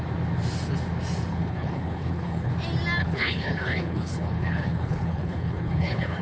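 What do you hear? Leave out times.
Steady road and engine noise inside a moving car's cabin, a loud even drone with a low hum underneath.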